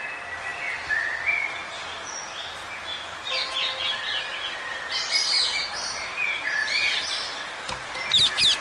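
Small parrots chirping and chattering, with a busier stretch in the middle and three loud, sharp calls in quick succession near the end.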